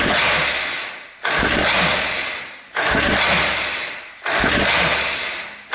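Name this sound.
pull starter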